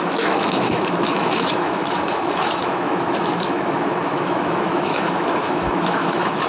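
Cardboard shipping box being opened by hand: tape and label peeled and torn, flaps crinkling and snapping, in a run of short sharp crackles and clicks over a steady background noise. The sharpest snaps come about half a second in and again about one and a half seconds in.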